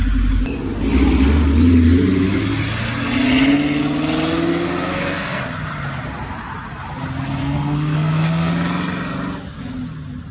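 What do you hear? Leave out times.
A 2017 Camaro SS's 6.2-litre V8, fitted with a ProCharger D1X supercharger, accelerating again and again, its pitch climbing in a series of rising runs.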